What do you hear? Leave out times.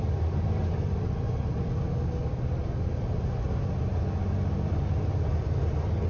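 Volvo B7TL double-decker bus engine running under way, heard from inside the passenger saloon as a steady low drone with road noise.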